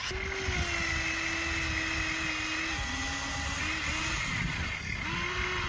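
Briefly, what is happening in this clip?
Small electric motors of a radio-controlled toy excavator whining as its tracks climb it onto a toy truck's flatbed trailer.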